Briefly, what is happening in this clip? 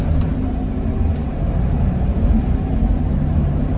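Inside a Scania K280UB city bus.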